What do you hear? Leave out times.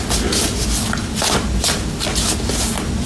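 A deck of metaphorical association cards shuffled by hand, cards dropped from one hand onto the packet in the other.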